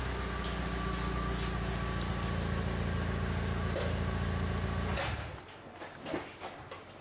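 A motor or engine running steadily with a low hum, which cuts off about five seconds in with a click; after that only faint scattered clicks and taps.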